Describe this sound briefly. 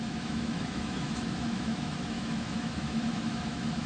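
Steady ventilation hum of a laboratory fume hood's exhaust fan, an even rushing noise with a constant low tone and fainter higher tones.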